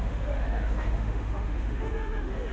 berlin: friedelstraße - the city, the country & me: night traffic
street nightlife during the european football championship
the city, the country & me: june 21, 2012